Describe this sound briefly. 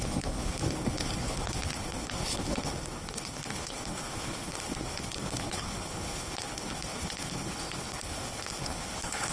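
Small campfire of sticks crackling, with irregular sharp pops and snaps scattered throughout.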